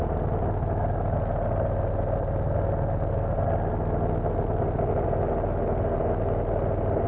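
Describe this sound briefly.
Cessna 172 floatplane's piston engine and propeller droning steadily in flight, heard from inside the cockpit.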